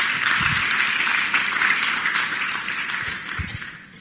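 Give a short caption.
Audience applause that starts abruptly, holds steady.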